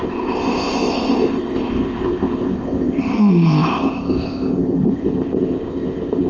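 A man yawning widely: a long breathy in-breath, then a loud voiced out-breath about three and a half seconds in that falls in pitch.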